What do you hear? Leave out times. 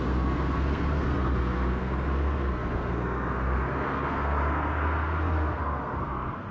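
Volkswagen Golf 8 R's 2.0-litre turbocharged four-cylinder running through an Akrapovič exhaust in Normal drive mode, with the car driven at a moderate pace.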